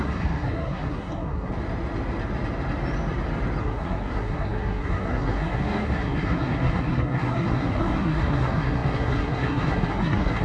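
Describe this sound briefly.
ALCo diesel locomotive running on the move, its engine a loud low rumble that builds steadily.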